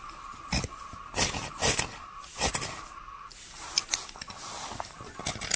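Knife shaving split birch wood, carving tinder shavings: a series of irregular, sharp scraping strokes, spaced about half a second to a second apart.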